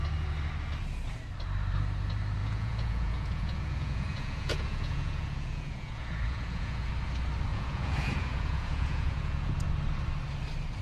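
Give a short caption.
Lorry's diesel engine running on the move, heard from inside the cab as a low drone that swells and eases off a few times, with faint road noise and a few light clicks.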